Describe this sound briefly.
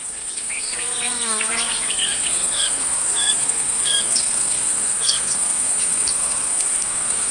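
Field ambience of insects droning steadily on a high pitch.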